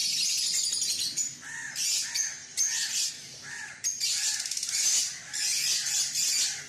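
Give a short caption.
Many caged lovebirds chattering together: a dense, continuous high-pitched chatter.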